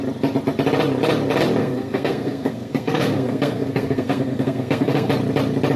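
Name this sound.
motorcycle engine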